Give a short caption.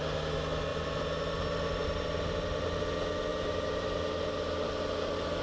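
Yamaha XJ6F motorcycle's 600cc inline-four engine running steadily under way.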